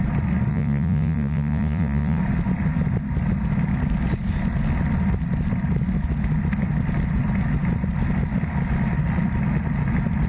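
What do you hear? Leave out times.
Steady wind buffeting on a ride-mounted camera's microphone moving along a road, a loud low rumble with no clear engine note.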